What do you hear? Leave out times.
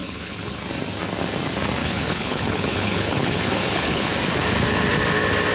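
Several Yamaha motorcycle engines approaching, their drone getting steadily louder.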